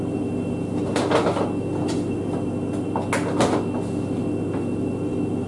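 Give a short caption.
Household items being handled: a few knocks and clatters, like a cupboard or product boxes being moved.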